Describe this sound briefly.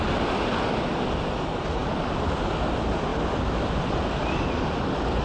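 Small waves breaking and washing up on a sandy shore, a steady surf wash that swells a little now and then, with wind on the microphone.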